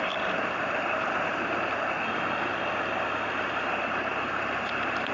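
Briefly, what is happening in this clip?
Steady running of a passing motor workboat's engine heard across the water, mixed with a steady hiss of wash and river ambience.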